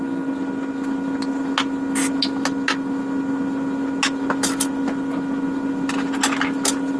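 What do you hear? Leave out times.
Hand tools knocking and clicking against the pegs and wooden back of a tool cabinet as they are hung up: scattered single knocks, a few in quick pairs, over a steady hum.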